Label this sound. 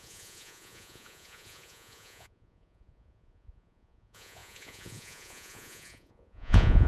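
water tap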